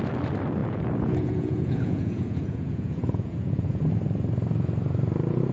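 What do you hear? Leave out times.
Wind rushing over the microphone and a motorcycle engine running while riding through traffic.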